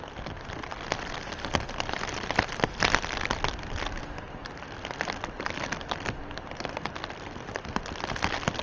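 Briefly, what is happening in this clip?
Rain falling steadily in strong wind, a patter of fine drop clicks.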